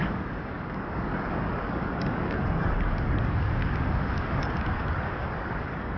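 Loud, steady roar of strong storm wind buffeting the microphone, with a deep rumble and a few faint ticks.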